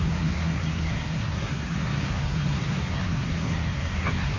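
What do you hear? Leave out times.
A passenger ferry's diesel engine running steadily underway: a low, even drone over a constant rushing hiss.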